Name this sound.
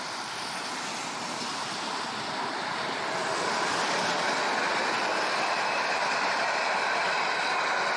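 freight train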